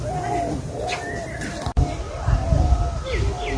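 Birds calling and chirping outdoors: repeated short calls with thin, high, falling chirps. The sound drops out for an instant about halfway, then a low rumble on the microphone joins in.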